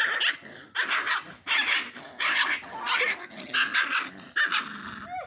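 Two puppies fighting, growling and snarling in harsh bursts about twice a second, easing off near the end with a couple of short falling whines.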